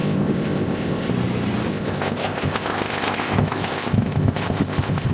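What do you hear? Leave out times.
A boat's engine drones steadily over the rush of the sea.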